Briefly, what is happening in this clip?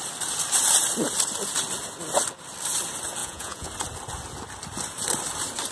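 Weimaraner puppies tussling on straw: soft rustling and scuffling.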